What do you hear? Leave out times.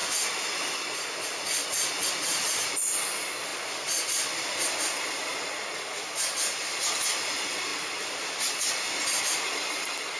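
Container wagons of a long freight train rolling past close by.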